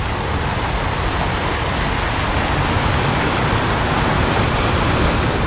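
Small ocean waves breaking and washing onto a sandy shore: a steady rush of surf that swells slightly around the middle.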